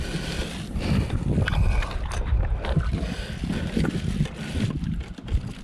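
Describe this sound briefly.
Wind rumbling on the microphone and water lapping against a small outrigger fishing boat, with scattered knocks from handling gear and a caught fish in the boat.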